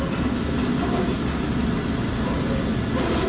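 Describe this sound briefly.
Steady mechanical rumble and rattle of sweet-factory machinery, loud and even throughout.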